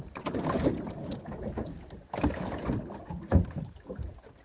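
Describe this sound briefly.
Irregular splashing and sloshing of water at a small boat's side as a hooked fish thrashes at the surface.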